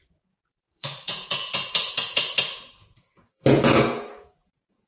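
Metal electric hand-mixer beaters tapped against the edge of the mixing bowl, about seven quick ringing knocks at around four a second, to shake off cake batter. A louder metallic clank follows shortly after.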